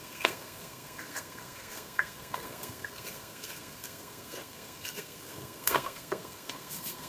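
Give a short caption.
A knife blade slicing thin shavings from wet wood, the cuts faint, with scattered small clicks and snaps of wood.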